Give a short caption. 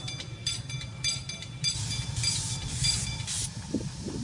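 Live-steam scale locomotive with steam up, hissing.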